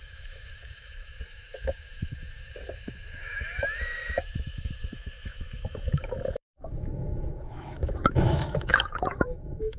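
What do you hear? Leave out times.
Underwater sound as picked up by a diver's camera.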